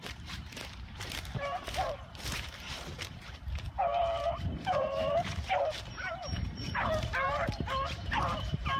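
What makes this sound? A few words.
beagle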